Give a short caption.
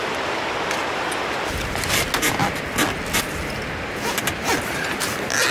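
Canoe outfitting gear being handled.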